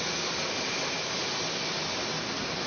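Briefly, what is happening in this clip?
A 200 series Shinkansen train running alongside the platform.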